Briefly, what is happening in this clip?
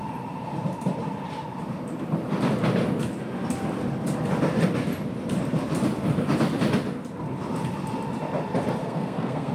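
Onboard a C751B metro train running at speed: a steady whine from its Fuji Electric IGBT-VVVF traction equipment over continuous wheel-on-rail rumble.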